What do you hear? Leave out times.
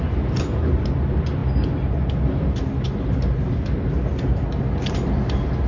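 Freight rail yard at a distance: a steady low rumble of diesel locomotives with irregular sharp clicks and clanks of freight cars.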